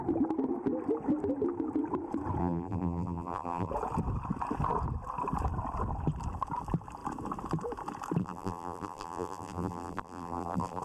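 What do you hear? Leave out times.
Underwater sound picked up by a camera held just below the sea surface: a steady muffled water noise with many faint scattered clicks and crackles.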